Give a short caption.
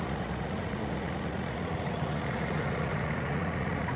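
Terex TC16 mini excavator's small diesel engine running steadily, with a thin wavering whine from the hydraulics that comes and goes as the boom, arm and bucket are worked.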